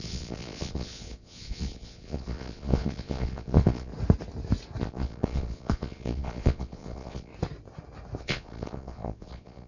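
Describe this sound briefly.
A hand rubbing, pressing and squeezing the inflated vinyl skin of a PuffyPaws Gen 3 inflatable wolf: irregular rubbing with many small bumps and knocks as the taut vinyl is handled.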